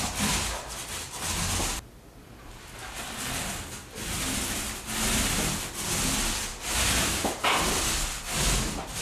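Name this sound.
paint roller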